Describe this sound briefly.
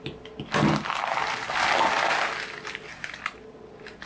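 Plastic mailing pouch and the plastic wrapping inside it crinkling in irregular bursts as they are opened and handled.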